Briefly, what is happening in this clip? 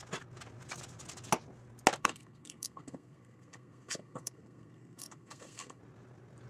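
Scattered, irregular light clicks, taps and short rustles of hands handling small parts and tools, among them a clear plastic tub of small white parts, over a low steady shop hum.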